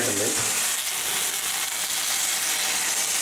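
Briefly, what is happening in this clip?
Hot oil and pan juices sizzling steadily in a frying pan over full heat, as seared chicken breast is lifted out with tongs.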